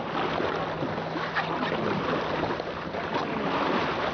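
Water and wind noise aboard a paddled boat, with scattered short splashes.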